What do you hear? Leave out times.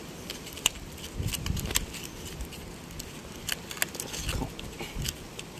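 Close handling noise: scattered small clicks and crackles as a thin wire is twisted by hand around an antenna rod wrapped in aluminium tape.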